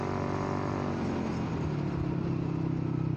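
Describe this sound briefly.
Honda Forza 300 scooter's single-cylinder engine and exhaust under way, its pitch climbing as the throttle opens and dropping back as it eases off, several times over.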